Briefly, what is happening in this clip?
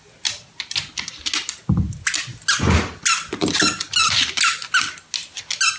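A squeaky dog toy being chomped by a corgi, squeaking rapidly in clusters of short high squeaks, with a few dull thumps on the hardwood floor.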